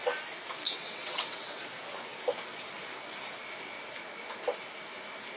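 Steady high-pitched chorus of night insects, with a handful of short sharp clicks scattered through it, the last near the end being the loudest.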